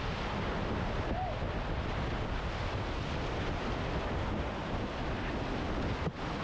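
Whitewater rapids rushing and splashing loudly around a canoe as it runs through them, with water and wind buffeting the microphone. The sound is steady and cuts off abruptly at the end.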